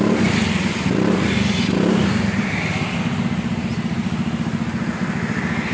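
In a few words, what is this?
scooter exhaust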